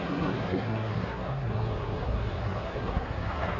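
Small waves washing in the shallows at the shoreline: a steady wash of water noise with a low rumble underneath.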